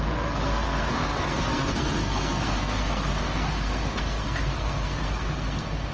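A car driving along a narrow town street, heard as a steady engine and tyre rumble.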